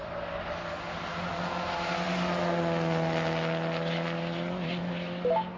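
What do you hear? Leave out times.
Turbocharged 4G63 inline-four of a Mitsubishi Lancer Evolution VIII (CT9A) race car passing at speed.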